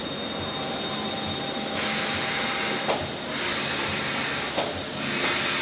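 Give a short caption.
Tofu production-line machinery running with a steady hiss and a high steady whine.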